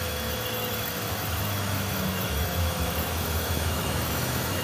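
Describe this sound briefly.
Small hatchback's engine and tyres growing louder as the car comes round a hairpin bend and drives close past, with a low rumble and a faint wavering whine.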